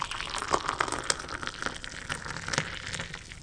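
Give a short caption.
Falling water splashing and trickling, full of small drip-like splashes, in a short recording played over and over. Each pass cuts off to dead silence.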